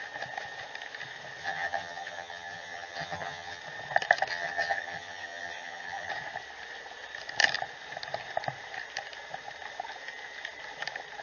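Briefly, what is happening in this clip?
Underwater ambient sound heard through a submerged camera.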